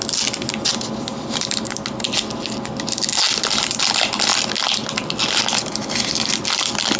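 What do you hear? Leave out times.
Foil wrappers of trading-card packs being torn open and crumpled in the hands.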